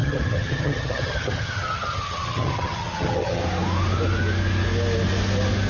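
Fire engine siren heard from inside the cab, sounding a slow wail: each cycle climbs quickly and then falls slowly, about two cycles in all. Underneath runs the steady low drone of the truck's Detroit Diesel 60 Series engine, with a few short knocks in the first half.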